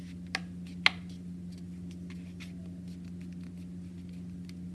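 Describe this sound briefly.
Hands pressing and smoothing a folded paper strip on a tabletop: faint paper rustles and light ticks.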